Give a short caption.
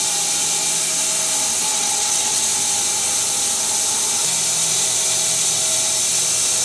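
Bandsaw mill blade cutting through a snow-covered walnut log: a steady, loud hiss with a faint hum beneath.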